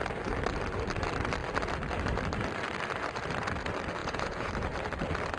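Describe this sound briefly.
Steam locomotive working hard, its exhaust heard as a steady rushing noise without separate beats.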